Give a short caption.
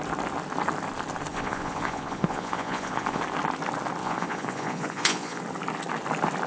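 Pot of white beans and vegetables boiling hard on a high flame, bubbling and popping steadily.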